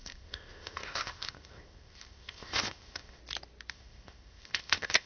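Clear plastic wrapper of a packaged pastry crinkling as it is handled close to the microphone, in irregular sharp crackles.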